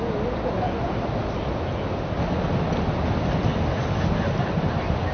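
Steady roar of breaking surf with wind on the microphone, swelling a little from about two and a half seconds in.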